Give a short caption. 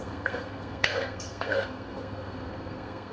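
A board and knife knocking and scraping against a stainless steel mixing bowl as chopped onion is tipped into it.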